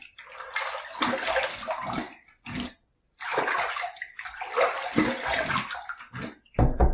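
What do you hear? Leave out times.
Water splashed onto the face from the hands at a sink in a series of irregular bursts with short pauses, rinsing shaving lather off between razor passes.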